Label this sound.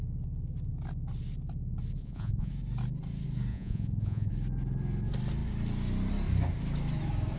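scissors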